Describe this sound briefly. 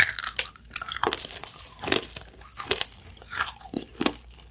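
Close-miked crunching and chewing of Nerds Rope: the tiny hard Nerds candies crackle between the teeth around a chewy gummy core, in dense, irregular crunches.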